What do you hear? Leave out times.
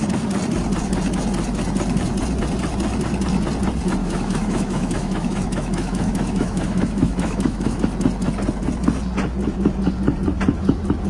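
Automatic agarbatti (incense stick) making machine running, a steady motor drone with a fast, even clatter from its stick-feeding and paste-extruding mechanism.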